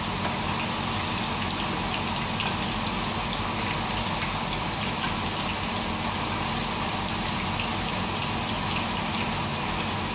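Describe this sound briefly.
Chicken koftas shallow-frying in hot oil in a pan, a steady sizzle with fine crackles.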